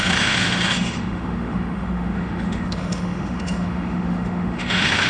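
Handheld power tool running in two bursts, about a second at the start and again near the end, during the bolting together of a steel competition bridge. Light metal clinks of steel members being handled come in between.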